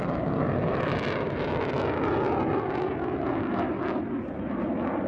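Saab JAS-39C Gripen's single Volvo RM12 afterburning turbofan running at high power, with the afterburner lit, as the fighter pulls up in a steep climb: a steady rushing jet noise with a few sharp crackles.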